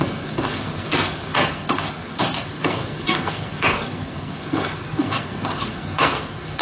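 A spoon scraping and knocking in a pan as boiled eggs are turned through thick onion-tomato masala, with a light sizzle of the frying masala underneath. The knocks come irregularly, a couple each second, the two loudest near the end.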